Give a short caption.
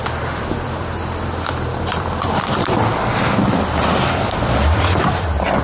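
Scattered clicks and rustles of a handheld camera being moved about inside an SUV's cabin, over a steady low hum.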